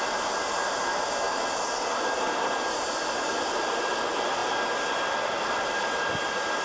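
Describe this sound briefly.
Boeing 737-200's Pratt & Whitney JT8D jet engines running steadily at low power: a high whine over an even rushing hiss.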